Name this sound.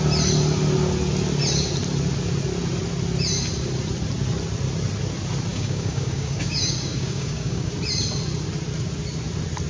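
bird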